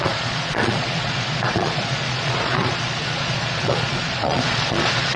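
Diced potatoes sizzling in hot oil in a non-stick frying pan while a wooden spoon stirs them, with irregular knocks and scrapes of the spoon against the pan, the loudest about half a second in. A low steady hum runs underneath.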